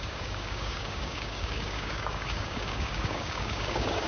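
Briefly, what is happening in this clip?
Pickup truck driving along a rough farm lane, heard from inside the cab.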